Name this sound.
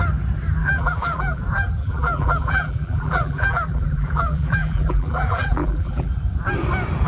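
goose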